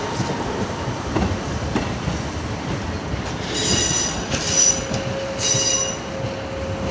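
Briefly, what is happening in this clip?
Class 314 electric multiple unit running slowly through the station throat, its wheels clattering over the rail joints and pointwork.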